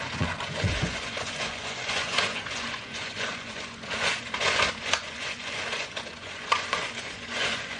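Plastic packaging bag crinkling and rustling in irregular bursts as a hair straightening brush and its cord are unwrapped, with a few small clicks and a sharper click near the end.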